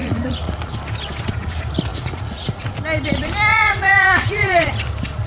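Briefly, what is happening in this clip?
Hooves of heavy draft horses thudding on soft dirt as they trot and canter loose around a paddock.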